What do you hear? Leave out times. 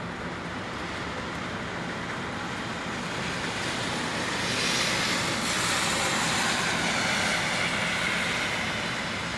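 A municipal utility vehicle's engine running steadily.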